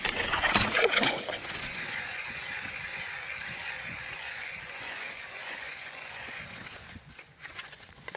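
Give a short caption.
Hand ice auger drilling through lake ice: a steady grinding scrape in long spells, with pauses between holes.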